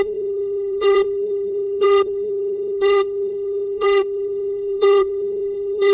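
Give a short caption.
Line-up tone on a TV program tape's leader.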